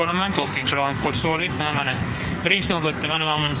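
A man talking over a steady background hum.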